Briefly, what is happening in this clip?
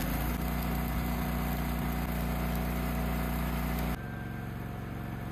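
Stick welding arc crackling over the steady running of a welding rig's engine-driven welder. The engine note steps up and drops back several times.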